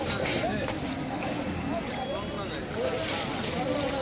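Several men's voices talking over one another in the background, with a single short knock about a second in.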